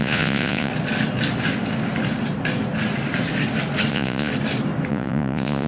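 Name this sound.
handling objects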